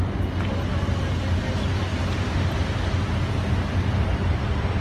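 Steady outdoor city background noise with a strong low rumble and no distinct event standing out.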